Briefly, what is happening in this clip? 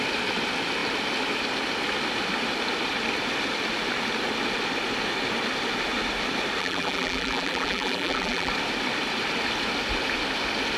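Creek water rushing over a smooth rock ledge and breaking into small white-water rapids, a steady rushing hiss.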